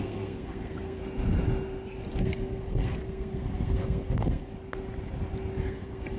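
Water sloshing and splashing around a big catla fish held at the surface, with a few low bumps from the handling and a sharp click about four and a half seconds in. A steady low hum and wind on the microphone run underneath.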